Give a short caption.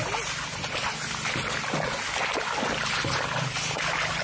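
Several people walking through tall, wet grass: irregular swishing and rustling of stalks brushing against legs and carried jugs, with footsteps on soggy ground.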